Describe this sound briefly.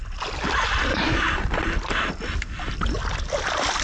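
Water splashing as a hooked fish is drawn through the shallows to a pebble shore, over a low rumble on the microphone.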